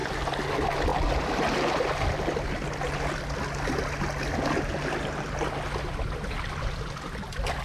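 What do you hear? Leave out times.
Small sea waves lapping and splashing against rocks at the water's edge, an uneven wash with scattered small knocks.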